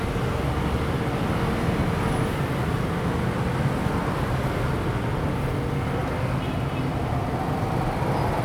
In the corner of the road, Traffic Sound
Zoom H2n MS+XY